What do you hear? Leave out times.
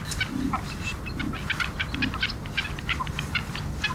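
Ruff calling while feeding.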